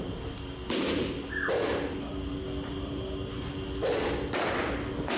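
Pitched baseballs hitting a catcher's mitt: a series of about six sharp thuds, some in quick pairs, each with a short ring of room echo, over a faint steady hum.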